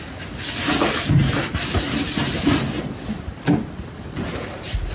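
Hand wiping the plastic side casing of a CRT monitor with a cleaning wipe, quiet irregular rubbing strokes, with one light click a little past the middle.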